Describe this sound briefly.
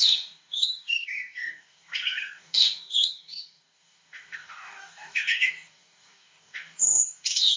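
Oriental magpie-robin (kacer) singing loudly: a long run of short phrases of clear whistles mixed with harsher notes, following one another quickly with brief pauses between them.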